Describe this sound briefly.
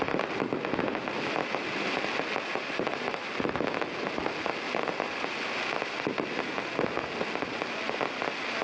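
Aerial fireworks display: a continuous stream of shell bursts and dense crackling, with many sharp bangs throughout and no let-up.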